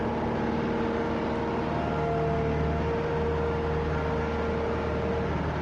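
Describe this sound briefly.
Engines of heavy road-paving machinery laying tarmac, running steadily with a loud, constant drone.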